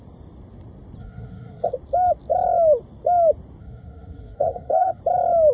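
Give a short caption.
Spotted dove cooing in short phrases of three or four notes.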